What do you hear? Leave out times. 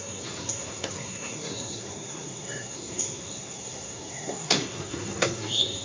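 Outdoor garden ambience: a steady high-pitched insect trill runs throughout.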